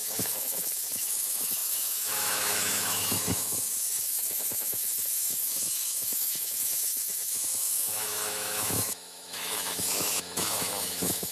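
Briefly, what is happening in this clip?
Compressed air hissing in uneven bursts from a blow tool on a coiled air hose, blasting debris out of car seat crevices, over a steady motor hum.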